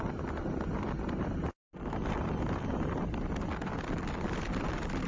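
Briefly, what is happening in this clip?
Wind buffeting the phone's microphone on a moving motorbike, a steady rush with the bike's engine running underneath.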